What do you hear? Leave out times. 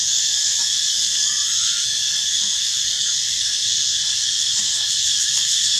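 Steady, loud chorus of insects buzzing in the trees.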